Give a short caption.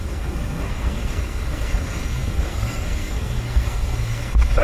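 Low rumble of a jet ski engine at idle, with wind buffeting the microphone.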